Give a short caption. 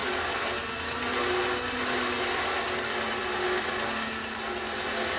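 Hydraulic bandsaw running steadily, its blade cutting through a large rusty steel pipe.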